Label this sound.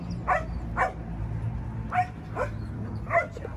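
dog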